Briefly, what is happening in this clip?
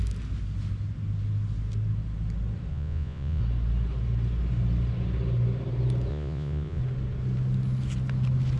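A steady low rumble.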